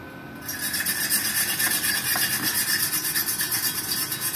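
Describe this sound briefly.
Hand wire brush scrubbing a fresh gasless flux-core MIG weld on thin galvanized steel, cleaning off the slag.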